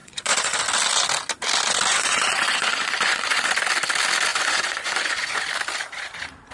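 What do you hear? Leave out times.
RC car with screw-spiked tires driving in bursts of throttle, a fast rattling noise from its drivetrain and tires churning snow, cut by three short pauses.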